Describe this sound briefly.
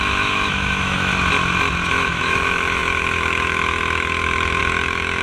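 Racing go-kart's single-cylinder four-stroke clone engine, with a blue restrictor plate, running hard on track.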